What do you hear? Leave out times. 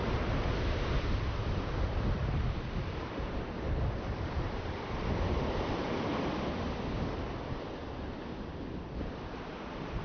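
Ocean surf breaking and washing up a sandy beach, swelling and easing as the waves come in, with wind rumbling on the microphone.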